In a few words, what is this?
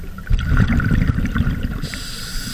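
scuba regulator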